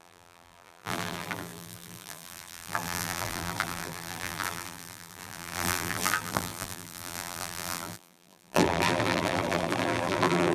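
Green walnuts in their hulls poured from a sack into the drum of a walnut hulling machine, knocking and rattling in uneven bursts. After a short pause, a steady, louder rushing noise starts suddenly as the machine runs.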